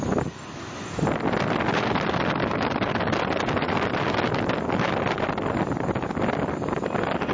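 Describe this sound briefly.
Steady, loud rush of air past an unpowered glider in flight.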